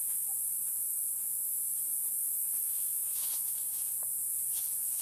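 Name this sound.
chicken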